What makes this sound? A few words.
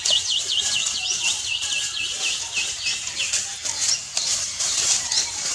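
bird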